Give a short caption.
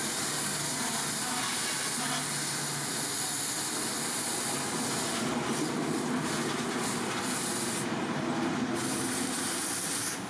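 Water poured from a bottle onto the red-hot steel face of a forged claw hammer, hissing and sizzling steadily as it boils off into steam: the striking face is being quenched to harden it.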